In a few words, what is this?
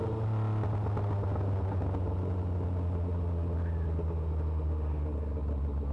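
motorcycle engine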